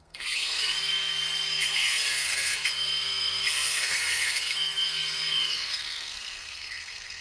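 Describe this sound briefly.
A handheld cordless power tool cutting a small fuel supply pipe on a buried heating-oil tank. It spins up, runs and winds down.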